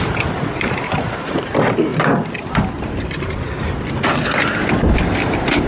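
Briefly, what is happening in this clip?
Car door and interior handling as someone gets into a car: a run of sharp clicks and knocks.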